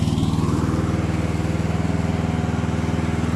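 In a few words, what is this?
lawn mower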